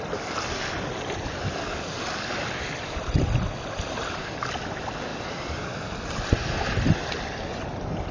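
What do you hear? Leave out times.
Wind rushing over the microphone, with short low rumbles as gusts hit it.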